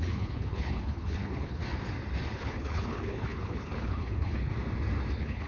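Double-stack intermodal freight train's well cars rolling past close by: a steady rumble of steel wheels on rail, with scattered clicks and clanks.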